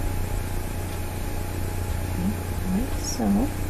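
A steady low hum runs throughout, with a brief murmur of a voice near the end.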